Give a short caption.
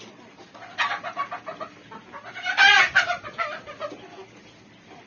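A brood of 30-day-old quail calling.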